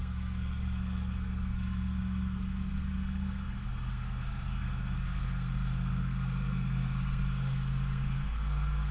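Ford 460 big-block V8 (7.5 litre) of a pickup pulling a heavy trailer, heard from inside the cab. A steady low engine note that steps abruptly to a new pitch twice, about three and a half seconds in and again near the end.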